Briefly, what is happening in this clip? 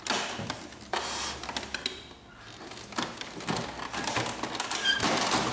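Plastic clicks, knocks and rattles of an Epson XP-2100 printer's scanner unit being fitted onto the printer body and worked into place: an irregular series of sharp taps.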